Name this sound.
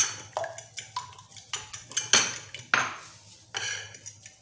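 fork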